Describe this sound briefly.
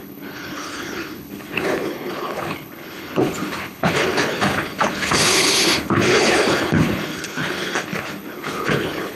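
Scattered scuffs, knocks and rustling of someone moving through a narrow rock-cut cave passage, with a few louder scraping bursts.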